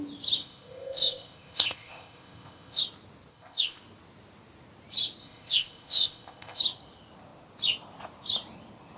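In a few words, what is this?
bird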